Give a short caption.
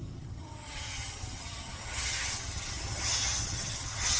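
Fireworks on a castillo, a pyrotechnic tower.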